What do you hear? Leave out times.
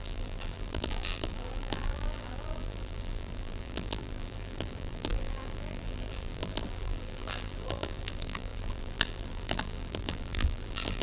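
Computer keyboard keys and mouse buttons clicking in short, irregular taps over a low steady hum.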